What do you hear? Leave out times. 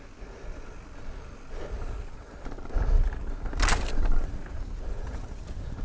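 Mountain bike rolling over a rough forest track.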